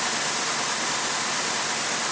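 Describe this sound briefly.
Weaving looms running together in a weaving mill: a dense, steady mechanical din that holds at the same level throughout.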